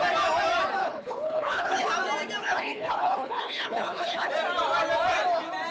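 Many voices talking and calling out at once, overlapping chatter of photographers and press on a red carpet.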